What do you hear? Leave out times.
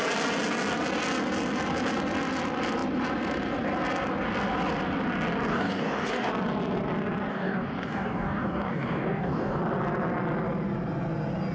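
Mitsubishi F-2 fighter's single F110 turbofan jet engine running loud as the jet passes overhead.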